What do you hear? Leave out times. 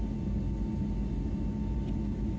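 Airbus A320's jet engines heard from inside the cabin during the climb after take-off: a loud, steady rumble with a thin, even tone held above it.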